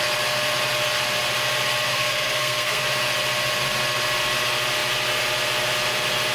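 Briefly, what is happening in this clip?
Ender-3 3D printer printing on a Creality V1.1.5 silent mainboard: its cooling fans give a steady, very noisy whir with a low hum underneath, while the stepper motors stay nearly silent.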